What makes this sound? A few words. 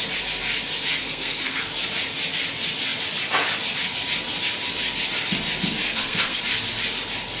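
whiteboard eraser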